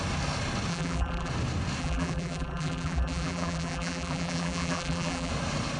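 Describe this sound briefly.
A ride-on line-striping machine's small gasoline engines running steadily.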